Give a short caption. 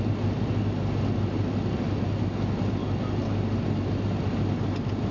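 Steady flight-deck noise of a Boeing 737 descending to land: a constant rush of air and engine drone over a steady low hum.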